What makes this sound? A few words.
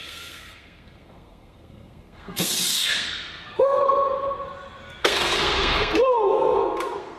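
breathing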